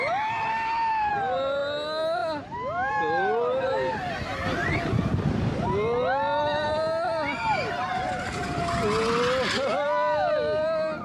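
Riders on the Seven Dwarfs Mine Train roller coaster screaming and whooping in long rising-and-falling cries, several voices overlapping. Under them runs the rumble of the mine car on the track, swelling about halfway through.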